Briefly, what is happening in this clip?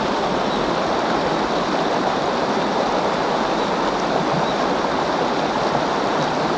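Steady rush of river water running through the rapids of the Yoshino River.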